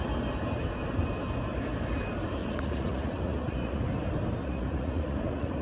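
Distant freight train rumbling steadily down the line.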